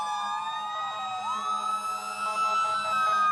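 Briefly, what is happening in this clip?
Several fire engine sirens wailing at once, their pitches rising and falling slowly and overlapping.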